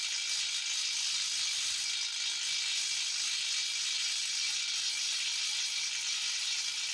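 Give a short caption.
Makita impact wrench hammering steadily on a 41 mm nut, working to break loose a fastener torqued to 600 Nm.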